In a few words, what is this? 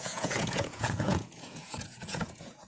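cardboard box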